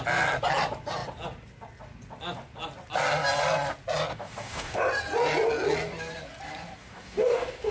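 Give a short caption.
A flock of white domestic geese honking, many calls in quick runs overlapping one another.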